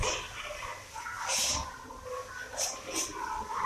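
Marker writing on a whiteboard: a few short, faint scratchy strokes, one about one and a half seconds in and two more near the end.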